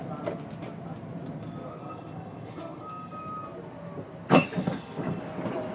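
City bus braking to a stop, heard from inside: a thin, high-pitched brake squeal through the middle, then a short, loud burst of noise about four and a half seconds in as the bus halts.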